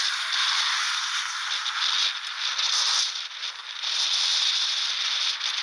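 Strong wind near a large wedge tornado, blowing as a loud, steady rushing hiss with crackling and rattling, briefly easing about halfway through.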